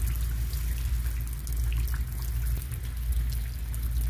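Rain falling steadily during a thunderstorm, with scattered drops ticking close by over a steady low noise.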